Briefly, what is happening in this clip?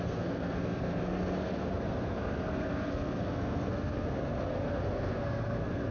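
Low, steady drone of the cruise ship Norwegian Pearl's machinery as the ship passes close by, mixed with water lapping and wind buffeting the microphone.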